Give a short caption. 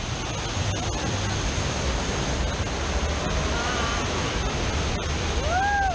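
Steady rush of water cascading down a tall artificial waterfall and churning around a rapids raft.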